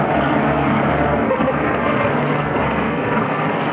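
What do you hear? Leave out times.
Steady rolling noise of small hard wheels on asphalt, mixed with wind on the microphone.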